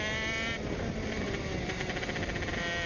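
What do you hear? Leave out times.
Modena Engines 125 cc KZ two-stroke shifter kart engine heard from on board at racing speed.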